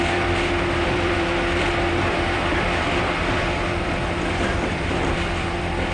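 A JR 115 series electric train running, heard from inside one of its motor cars (MoHa 115-362): a steady rumble of wheels and running gear with a steady traction-motor hum. The hum fades about a third of the way in, and there is a single sharp click about three-quarters through.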